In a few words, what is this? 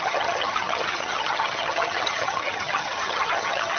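stream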